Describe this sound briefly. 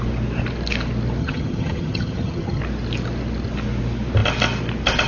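Close-miked chewing and mouth smacking as a person eats a peanut-butter-frosted donut, opening with a short falling voiced sound. Sparse wet clicks follow.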